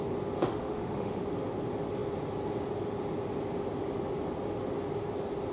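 Steady hum of room ventilation with a low steady tone through it, and one short click a little over half a second in.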